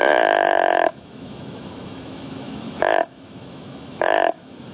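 Whitetail deer grunts: one long grunt of about a second, then two short grunts about a second apart, loud over a quiet field.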